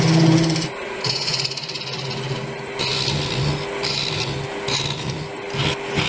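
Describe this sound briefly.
Wood lathe hollowing the inside of a green pear-wood blank with a hand gouge.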